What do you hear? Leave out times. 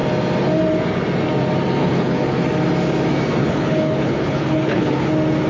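Volvo 140 excavator working: the diesel engine runs steadily under load with a whine from the hydraulics while the bucket digs out a pond dam.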